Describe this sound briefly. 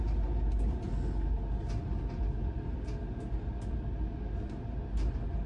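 Chiba Urban Monorail Type 0 suspended monorail car running along the track, heard from inside the passenger cabin.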